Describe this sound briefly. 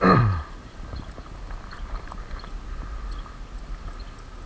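Hooked bass splashing at the water's surface as it is reeled in to the bank.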